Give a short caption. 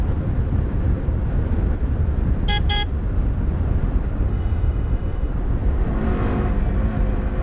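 Motorcycle engine running at a steady cruise over heavy wind rush.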